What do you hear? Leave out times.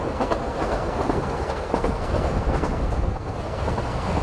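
Narrow-gauge steam train running on the rails, heard from inside an open-sided carriage: a steady, loud rumble and rattle of wheels and carriage.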